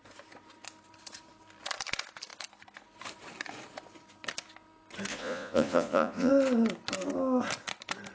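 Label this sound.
yogurt lid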